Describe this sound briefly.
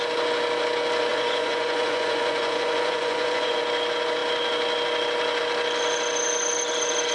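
Small metal lathe running steadily with a gear and motor whine while a rod is turned.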